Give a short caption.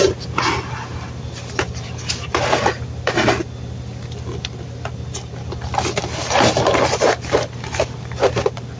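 Cardboard granola bar box being handled and turned in the hand.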